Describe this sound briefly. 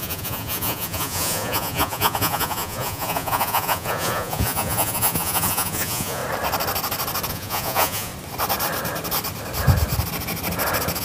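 Graphite pencil scratching softly on sketching paper in quick back-and-forth shading strokes, the side of the lead laid flat to block in dark tone.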